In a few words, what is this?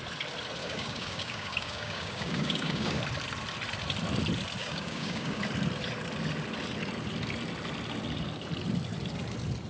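water trickle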